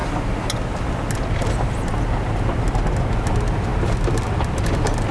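Vehicle driving slowly on a gravel dirt road, heard from inside the cabin: a steady low rumble of engine and tyres, with scattered small clicks.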